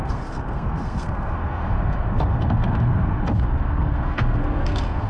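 Steady low rumble of wind and water around a kayak, with a series of sharp clicks and knocks from about halfway through as a small hooked bass is lifted from the water and handled on the line; the loudest knock comes near the end.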